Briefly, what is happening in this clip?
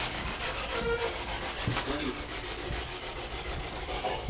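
Spirit box sweeping through radio stations.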